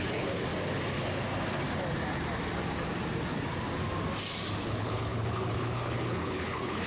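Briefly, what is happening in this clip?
City bus engine running close by with a deep steady rumble, its pitch rising as it pulls away.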